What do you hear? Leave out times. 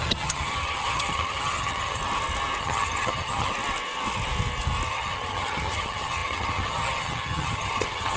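Electric mountain bike climbing a forest track: a steady motor whine over tyre noise on dirt and dry leaves, with uneven low rumbles of wind on the microphone.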